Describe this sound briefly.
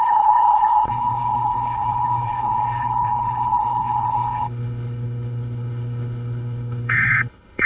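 Emergency Alert System test broadcast.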